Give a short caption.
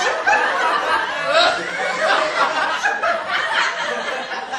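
Laughter: chuckling and giggling in short bursts.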